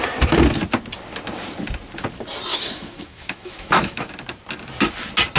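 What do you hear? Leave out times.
Irregular knocks, clicks and light rattles of a removable RV table and its post being handled and stowed in a storage compartment under a cup-holder console.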